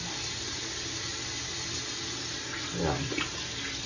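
A tap running steadily into a bathroom sink during face washing. A voice says a short word near the end.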